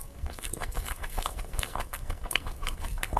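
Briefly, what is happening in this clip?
Close-miked eating with the hands: wet chewing, lip smacking and mouth clicks in a fast, irregular stream, over a steady low hum.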